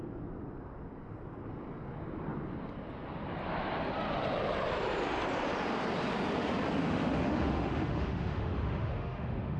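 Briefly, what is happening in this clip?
Formation of five F-16 Fighting Falcon jets flying past.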